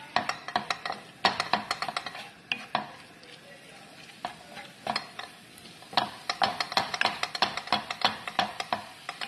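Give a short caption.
Wooden spatula stirring and scraping minced chicken and spices around a pan, in irregular runs of quick scrapes and taps against the pan.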